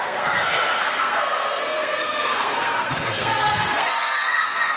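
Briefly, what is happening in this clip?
Volleyball rally in an echoing gymnasium: many voices of players and spectators shouting and calling over one another, with sharp thuds of the ball being struck.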